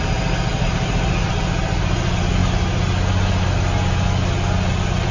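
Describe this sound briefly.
Kenworth dump truck's diesel engine running steadily, heard from inside the cab as a low, even drone.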